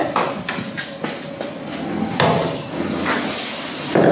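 A series of sharp knocks, a few small ones in the first second and a half, then a loud one about two and a half seconds in and another near the end.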